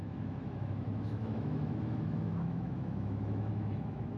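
Mercedes-Benz Citaro C2 city bus's OM936 inline-six diesel running with a steady low drone, its note shifting slightly about three and a half seconds in.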